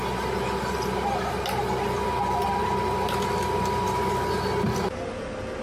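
Steady mechanical hum with a thin, high steady whine, broken by a few light clicks and a knock about four and a half seconds in. The hum drops away shortly before the end.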